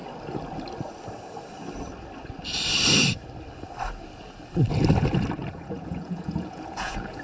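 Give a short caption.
Scuba diver breathing through a regulator underwater.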